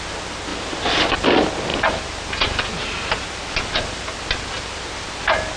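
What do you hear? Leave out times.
Irregular clicks and knocks, about a dozen, unevenly spaced with no steady rhythm.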